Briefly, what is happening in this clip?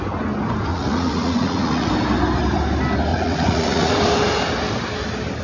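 City road traffic passing with a steady rumble.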